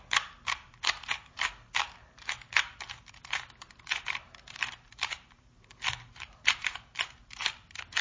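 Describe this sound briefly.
Plastic clicks and clacks of a Rubik's 2x2 cube being scrambled.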